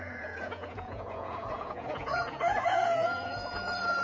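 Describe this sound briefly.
Roosters crowing, one after another.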